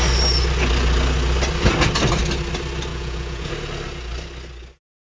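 Diesel tractor engine running steadily, heard from inside the cab, with a few sharp knocks about two seconds in as manure is loaded onto the spreader. It fades and cuts off about five seconds in.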